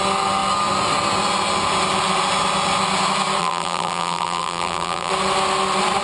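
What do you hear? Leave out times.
DJI Phantom quadcopter's four electric motors and propellers buzzing steadily in flight, heard up close from on board, with small shifts in pitch as it manoeuvres.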